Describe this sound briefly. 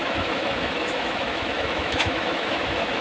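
Steady whooshing background noise, like a fan running in the room. A few light clicks sound over it as jewellery is handled.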